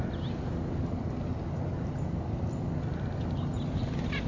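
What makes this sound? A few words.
songbird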